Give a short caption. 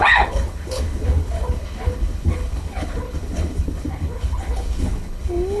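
English Cocker Spaniel puppies whimpering and yipping.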